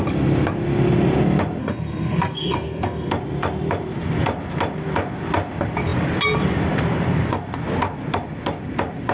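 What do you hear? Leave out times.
Steel meat cleaver chopping raw chicken on a wooden log chopping block.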